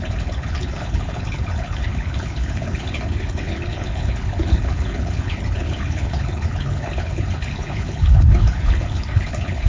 Sound effects > Natural elements and explosions
A recording of water in a drain. Very nice burbling sound.